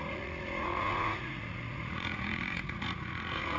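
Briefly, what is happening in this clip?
Race quad's engine running hard on a dirt trail.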